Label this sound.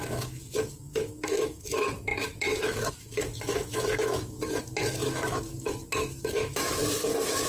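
stirring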